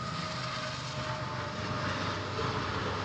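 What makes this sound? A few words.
frying oil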